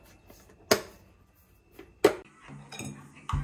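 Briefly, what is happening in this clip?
Metal fork clinking against a ceramic plate as chunks of watermelon are speared: a string of about seven sharp clicks.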